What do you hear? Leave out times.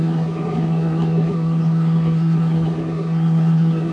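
Airbus A319 jet engines at taxi power, heard from inside the cabin: a steady low drone that swells and fades slowly, with a few steady whining tones above it.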